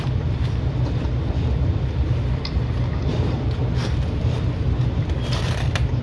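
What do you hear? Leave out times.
A steady low machine hum, with soft eating sounds over it: chewing and a few light clicks of a plastic fork against a plastic food container.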